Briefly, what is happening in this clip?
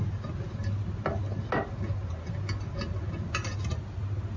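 Scattered small metallic clicks and taps of a hex key turning screws and of screws being handled on the laser head's aluminium housing, over a low steady hum.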